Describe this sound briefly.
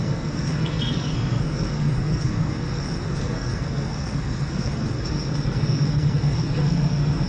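Crickets chirping in a steady, evenly repeating pulse, over a low steady hum.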